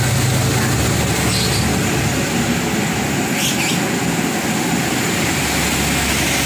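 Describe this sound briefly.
A stove burner running steadily under a large pot of sugar syrup that is heating but not yet at the boil.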